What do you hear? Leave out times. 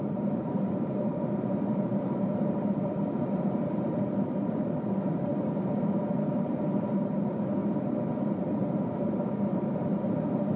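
Steady cabin drone inside a Boeing 777-200 at cruise: engine hum and airflow noise, heard through the cabin at an even level, with a low hum and a couple of fainter higher tones.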